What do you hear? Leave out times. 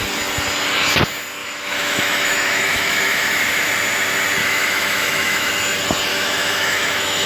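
Electric cooling fan running steadily, with a few scattered clicks and knocks from handling.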